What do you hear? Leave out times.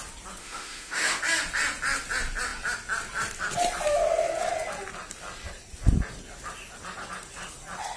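Caged poultry calling several times in short pitched calls, over scattered clicks and rattles.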